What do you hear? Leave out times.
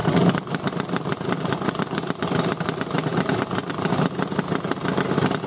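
Go-kart engines, 5 hp Briggs & Stratton flathead single-cylinders, running and revving as karts circle a dirt oval.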